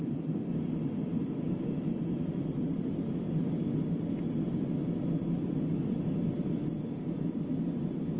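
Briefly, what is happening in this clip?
Cabin noise inside an Airbus A319 airliner in the climb after takeoff: a steady, loud jet-engine and airflow rumble, with a faint high whine that slowly rises in pitch.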